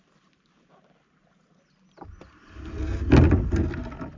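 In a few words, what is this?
handling noise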